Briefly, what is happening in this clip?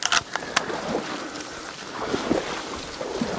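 A person moving through tall dry reeds: stems brushing and rustling against clothing and gear.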